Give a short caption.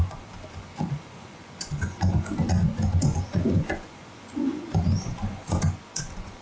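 Typing on a computer keyboard.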